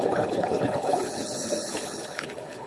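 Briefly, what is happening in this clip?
Scuba diver breathing through a regulator, heard underwater.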